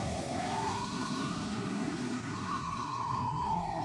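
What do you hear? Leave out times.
Fire engine sirens wailing in slow cycles.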